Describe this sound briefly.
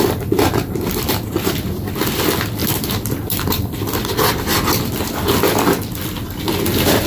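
Packing tape and cardboard tearing and crackling as hands rip open a small taped parcel box, with the plastic wrapping inside crinkling. Irregular rips and crackles come in quick succession.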